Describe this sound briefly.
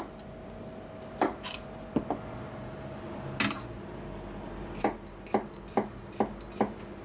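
Kitchen knife slicing through a cucumber onto a plastic cutting board.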